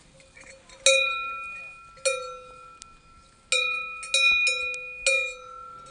Les vaches du Mont Bochor / Cows at the Mont Bochor. Binaural recording.